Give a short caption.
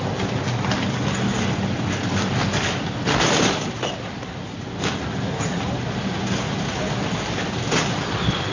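Big-box store ambience with a steady low hum and faint background voices.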